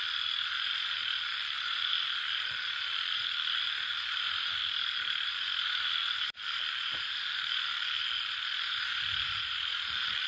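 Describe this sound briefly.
Dense night chorus of frogs croaking, steady throughout, with three momentary dropouts.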